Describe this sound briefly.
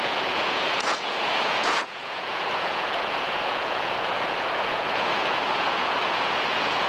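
Steady rush of wind on the microphone of a moving scooter, covering the ride's road and engine noise.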